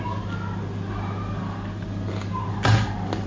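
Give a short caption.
Metal fork clinking and scraping against a glass salad bowl: about seven sharp clicks spread out.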